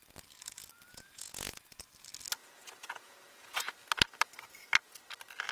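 Hand screwdriver driving screws into the pre-drilled soft pine corners of a beehive brood box, giving irregular small clicks and ticks, with a sharper knock about three and a half seconds in.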